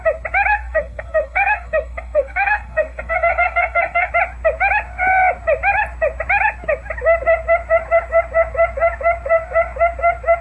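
Quail calls played as a trapping decoy: a fast run of short, pitched chirps, settling in the second half into an even series of about six a second, then stopping just before the end.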